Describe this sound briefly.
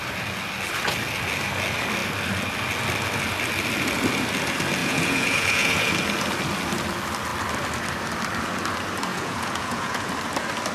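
Model freight train wagons rolling past on the layout's track: a steady rumble of small metal wheels on the rails with fine, rapid clicking.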